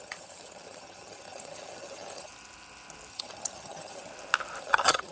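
Tap water running steadily into a sink, with a few sharp knocks from handling near the end.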